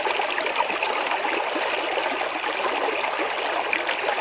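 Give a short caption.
Shallow stream running fast over rocks: a steady, even babble of flowing water.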